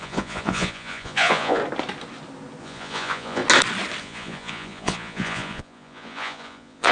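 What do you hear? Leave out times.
Handling of a nylon drone carry case: clicks and fabric rustles as its small plastic strap hooks are unclipped.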